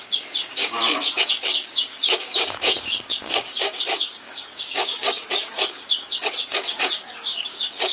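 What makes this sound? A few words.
leaf cutting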